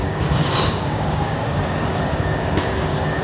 Palace View, London, UK - Train Tracks and Early Autumn at the Grove Park Nature Reserve
This recording was made at the Grove Park Nature Reserve. Passing trains at the nearby Hither Green junction provide a clickety-clack background to frolicking squirrels, squeaking gates and wailing children. Recorded on a ZOOMQ2HD